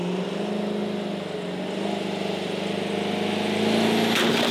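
Pickup truck engine pulling away and driving off, its pitch stepping up at the start and growing louder as it goes. A sudden louder noise comes in near the end.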